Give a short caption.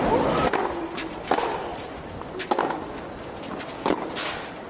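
Tennis rally.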